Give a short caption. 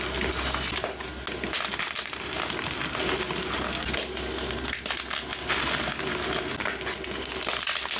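Gym chalk blocks being crushed and crumbled in the hands: a continuous dense crunching and crackling of breaking chalk.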